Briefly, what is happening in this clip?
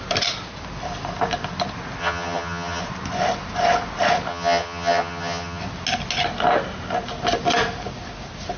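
Small metal clicks, taps and rubbing as a grinding wheel is fitted onto the spindle of a tool and cutter grinder and screwed up by hand.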